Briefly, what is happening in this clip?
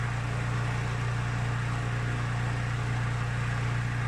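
Mountfield SP536ES mower's single-cylinder RM55 petrol engine running steadily.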